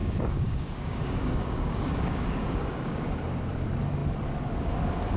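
Wind buffeting a chest-mounted GoPro's microphone while cycling, a steady rough low rumble.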